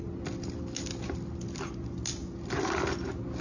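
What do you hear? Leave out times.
Small pieces of costume jewelry clicking and clinking as they are handled and set down on a cloth-covered table, a handful of sharp ticks with two brief rustles in between, over a faint steady hum.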